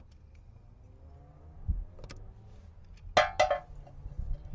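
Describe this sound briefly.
Pliers gripping and prying at the metal cap on a Ford F100's front wheel hub.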